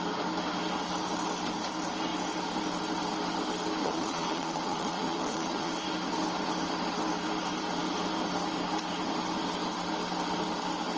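Milling machine with an end mill cutting a slot in metal: a steady spindle hum under a continuous rough, chattering cutting noise. The noise cuts off abruptly at the end.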